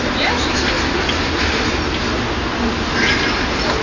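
Steady low rumble of an aerial tramway cabin riding along its cables, heard inside the cabin, with passengers' voices faint in the background.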